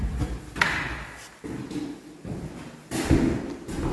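Footsteps on bare wooden floorboards: a few soft thumps and taps, the loudest about three seconds in.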